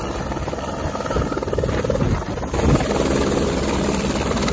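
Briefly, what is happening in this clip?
Airbus AS350/H125 Écureuil single-engine turbine helicopter: a rotor beat with a high turbine whine, growing louder as it comes in. It ends loud and steady, the aircraft sitting on the ground with its rotor still turning.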